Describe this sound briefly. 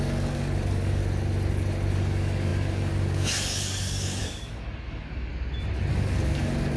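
A car tyre being filled from an air hose, with a steady low machine hum throughout.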